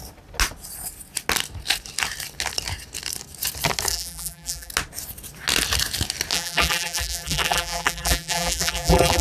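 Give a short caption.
Dyed gym chalk blocks being crushed and crumbled by hand: a dry, irregular crunching and crumbling into powder, with a few sharp snaps as pieces break apart.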